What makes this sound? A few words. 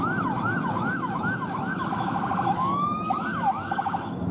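fire engine siren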